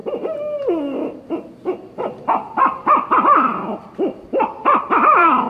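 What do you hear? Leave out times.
Barred owl hooting imitated on a mouth-blown owl hooter call.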